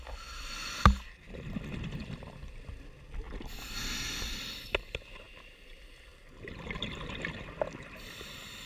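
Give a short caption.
Scuba diver breathing through a regulator underwater.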